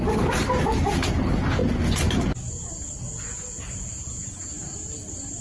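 A stretch of uneven room noise cuts off about halfway in, giving way to the steady, high-pitched chirring of a night-time cricket chorus.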